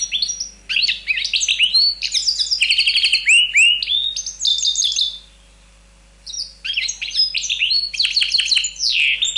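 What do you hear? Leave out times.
Mozambique serin × canary hybrid (a mule) singing.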